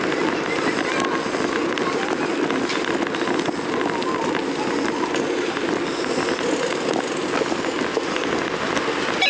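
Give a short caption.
Steady rushing wind and road noise from riding along a road.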